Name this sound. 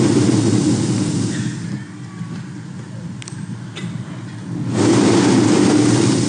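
breath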